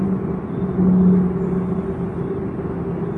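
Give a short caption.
Cabin noise inside an SNCF Z 50000 Francilien electric multiple unit: a steady hum from the train's running equipment.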